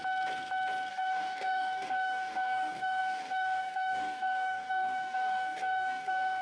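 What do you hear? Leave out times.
Level-crossing warning alarm sounding one steady pitch in quick, even pulses while a train of commuter electric cars rolls past with clicking wheels over rail joints.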